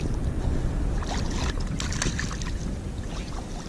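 Wind buffeting the microphone, with small splashes and sharp water clicks as a hooked fish is scooped out of the sea in a landing net beside an inflatable boat.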